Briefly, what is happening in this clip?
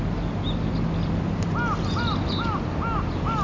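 Birds calling.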